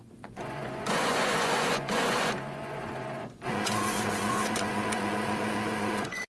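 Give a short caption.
Epson inkjet printer's internal motors running through its power-on cycle after light clicks.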